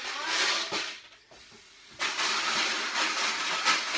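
Tap water running hard into a sink to rinse aquarium gravel. It runs in two stretches, with a short break about one and a half seconds in.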